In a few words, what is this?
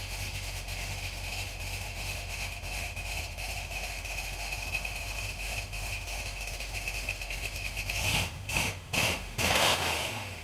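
truck engine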